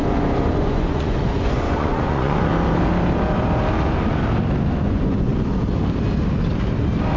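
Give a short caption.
SN95 Ford Mustang's engine heard from inside the cabin, driven hard at high revs. Its pitch rises and falls as the driver accelerates and lifts between corners.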